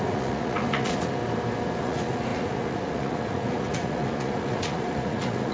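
Steady hum of lab equipment with a few light clicks and taps as a multimeter and its test leads are handled on a bench. One sharper click comes right at the start.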